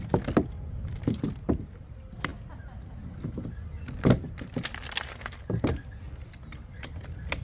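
A folding camp chair's pole frame being unfolded and set up: the poles and hub joints clack and clink together in irregular knocks, with the feet knocking on the wooden deck, the loudest knock about halfway through.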